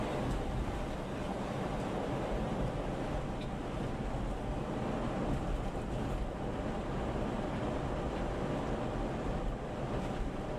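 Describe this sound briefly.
Coach cabin noise at highway speed: a steady low drone of engine and road rumble.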